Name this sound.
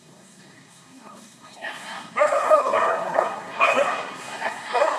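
dog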